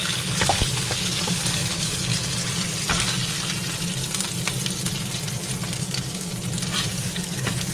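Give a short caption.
Blackened redfish fillets sizzling in oil in a nonstick skillet, with a plastic spatula clicking and scraping against the pan and plate as the pieces are lifted out.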